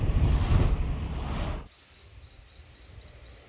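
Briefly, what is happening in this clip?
Engine and road noise of a moving car, a steady low rumble heard from inside the car.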